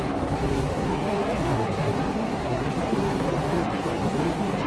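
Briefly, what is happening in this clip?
Flash-flood water rushing down an arroyo: a loud, steady rush of churning muddy water.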